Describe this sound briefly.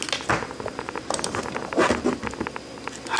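Hands handling a plastic action figure and its clear plastic wrap: soft rustling and small plastic clicks.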